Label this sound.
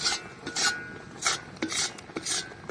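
spatula stirring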